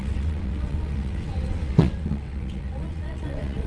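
Passenger ferry's engine running with a steady low rumble, heard from inside the cabin as the boat moves along the pier. A single sharp thump about halfway through.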